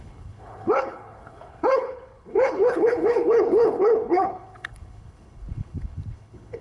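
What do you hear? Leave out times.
Goldendoodle puppy barking: two single barks.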